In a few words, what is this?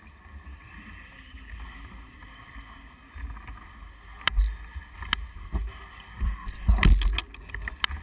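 wind noise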